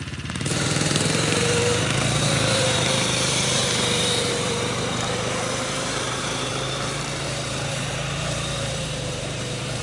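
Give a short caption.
Small snowmobile engines running: a steady low idle close by, with the Yamaha SRX 120 kids' snowmobile's engine rising and falling in pitch as it is ridden around.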